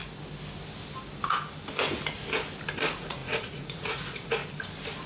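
A person biting and chewing a raw carrot stick: a run of short, crisp crunches, irregular, starting about one and a half seconds in and stopping about a second before the end.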